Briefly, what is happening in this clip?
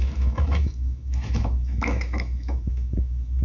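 Radiator pressure cap of a Nissan Altima being twisted off by hand.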